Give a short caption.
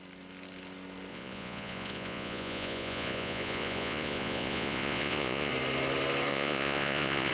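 Ultralight trike's pusher engine throttling up for takeoff.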